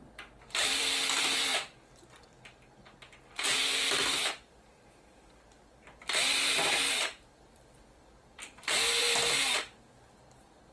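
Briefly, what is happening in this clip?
Cordless power screwdriver backing out screws.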